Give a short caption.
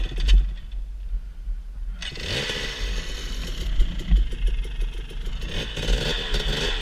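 Dirt bike engine revving in bursts, its pitch rising and falling as the bike is worked up over rocks, with clattering and scraping.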